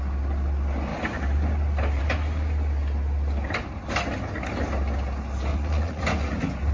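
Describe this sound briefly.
A CNG McNeilus Autoreach side-loading garbage truck running, its reversing alarm beeping repeatedly over a whine that rises and falls.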